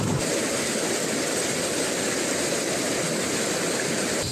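Shallow river rushing over rocks, a steady noise of running water. A low rumble drops away about half a second in, and the sound gets a little quieter near the end.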